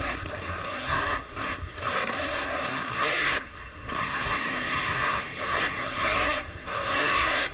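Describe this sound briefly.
Motocross dirt bike engine revving up and down over and over as it is ridden hard round the track, heard close up from the bike itself with wind rush.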